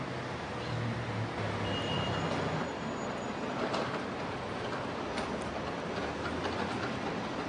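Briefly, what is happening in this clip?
A passenger train running on the tracks: a steady rumble of wheels on rail, with scattered faint clicks.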